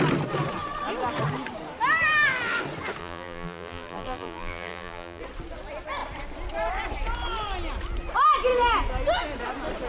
banho de rio - povo kalunga
Brazil, August 2009